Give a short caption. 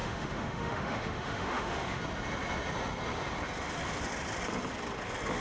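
Honda CR500 motocross bike's 491 cc two-stroke single-cylinder engine, heard from on the bike, revving up hard and falling off again and again as it is ridden around a dirt track.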